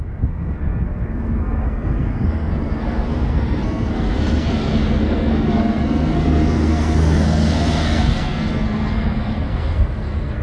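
A passing road vehicle: a low engine rumble with tyre noise that swells over several seconds, loudest about two-thirds of the way through, then fades.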